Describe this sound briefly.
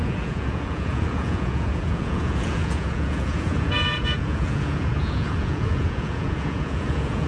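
Steady engine and road rumble from inside a moving vehicle in city traffic.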